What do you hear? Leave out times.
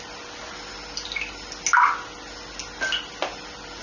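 A few small watery splashes and drips.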